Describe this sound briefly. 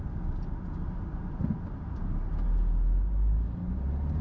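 A car being driven.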